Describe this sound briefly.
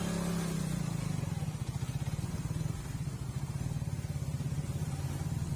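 Motorcycle engine revving up and holding high revs, easing off and revving again.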